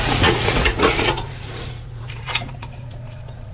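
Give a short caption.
Hands rummaging through a cardboard box of household objects.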